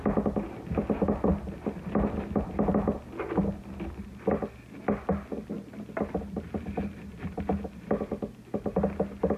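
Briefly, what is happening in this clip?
Wired fabric ribbon rustling and crinkling as hands shape the loops of a bow, a string of short, irregular crackles.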